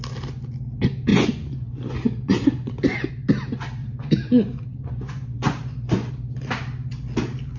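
A person coughing and clearing their throat in a run of short coughs, irritated by cayenne-spiced chips. The coughs start about half a second in and thin out near the end, over a steady low hum.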